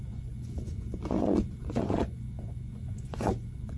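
Handling of a deck of paper oracle cards and rustling of a fleece blanket: three brief rustles, the last a short crisp one near the end, over a low steady hum.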